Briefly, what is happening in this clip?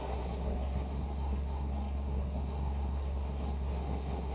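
Cessna 150's four-cylinder Continental O-200 engine and propeller running steadily in flight, heard inside the cockpit.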